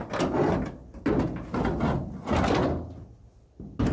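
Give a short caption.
Old wooden boards and a rusty sheet of roofing metal being shifted and pulled from a collapsed hut, clattering and scraping in a series of loud bursts with sharp knocks.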